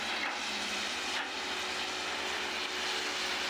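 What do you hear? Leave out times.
Kobelco and Hitachi hydraulic excavators' diesel engines running under digging load, a loud steady mechanical din with clattering from the working machines.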